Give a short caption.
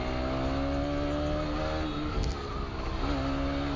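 KTM Duke 200 BS6's single-cylinder engine, heard from the rider's seat under way, with holes drilled in the exhaust to give it the deeper, bassier note of the older BS4 model. Its pitch climbs under throttle several times and drops back between climbs.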